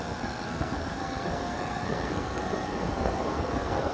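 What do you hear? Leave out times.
A 1986 Honda Spree's 50cc two-stroke scooter engine running under way.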